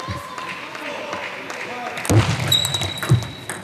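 Table tennis ball struck by bats and bouncing on the table during a serve and the opening strokes of a rally in a large hall. The loudest is a sharp crack with a low thud under it about two and a quarter seconds in, and another crack follows about a second later.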